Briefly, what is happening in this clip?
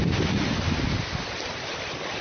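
Small sea waves washing and breaking over a flat rock shelf, a steady rushing surf.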